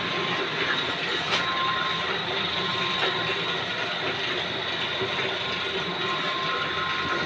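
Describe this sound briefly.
Automatic fabric rolling machine running steadily: a continuous mechanical clatter with a steady whine, broken by a few sharp clicks.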